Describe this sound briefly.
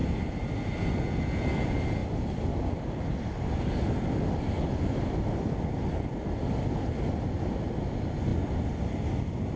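Motorcycle riding along.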